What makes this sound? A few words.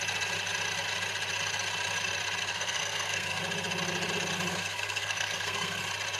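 lathe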